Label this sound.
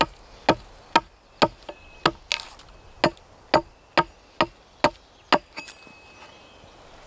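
axe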